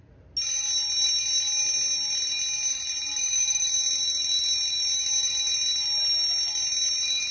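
Fire alarm bell of a ZETA conventional fire alarm system ringing continuously, starting suddenly about half a second in: the alarm set off by pressing a break glass call point to test that it works.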